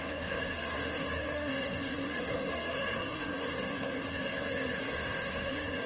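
Rollback tow truck's engine running steadily while its winch drones, drawing a car up the tilted flatbed.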